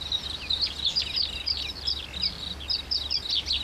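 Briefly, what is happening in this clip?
Birds chirping in a steady stream of short, quick calls that slide down in pitch, over a steady high-pitched whine and a low hum.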